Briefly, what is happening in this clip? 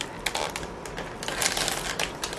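Plastic food packaging being peeled and opened by hand.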